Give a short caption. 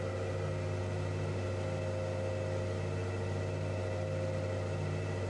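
Grizzly G0555 14-inch bandsaw running free with no cut.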